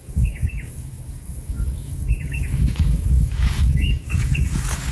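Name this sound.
bird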